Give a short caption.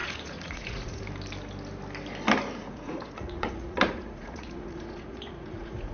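Battered pakoras sizzling as they deep-fry in a karahi of hot oil.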